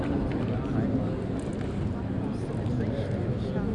Düsseldorf, theatre, small house - düsseldorf, theatre, small house
Inside the small house of the Düseldorf Schauspielhaus theatre. The sound of the audience waiting for the play to begin. At the end the sound of the third theatre gong and the closing of the doors.
soundmap nrw - social ambiences and topographic field recordings